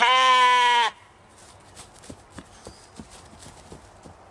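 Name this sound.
sheep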